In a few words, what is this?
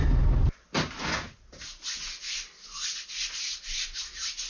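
hands rubbing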